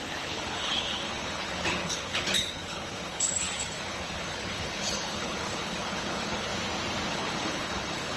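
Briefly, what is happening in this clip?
Sheet-steel trolley tailgate knocking and clanking over a low engine hum.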